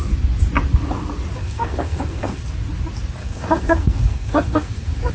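Silver-laced Wyandotte hens clucking in short calls, several in quick runs, over a steady low rumble.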